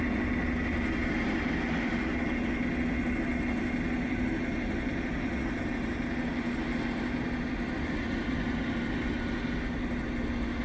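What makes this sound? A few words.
RC tractor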